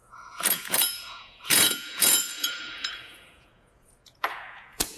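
Impact wrench snugging a nut on the drawbar activator rod while a hand wrench holds the air cylinder. A short whirr about half a second in is followed by two loud metallic clanks that ring on for about a second, then a short hiss and sharp clicks near the end.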